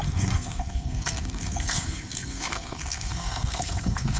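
Shallow muddy water sloshing and dribbling as hands work in it, with scattered small splashes, over a steady low rumble.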